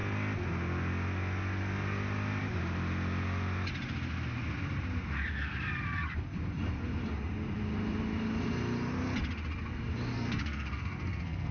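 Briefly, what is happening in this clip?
BMW M race car's engine at full throttle on track, its note climbing in a series of long rising sweeps as the car accelerates through the gears.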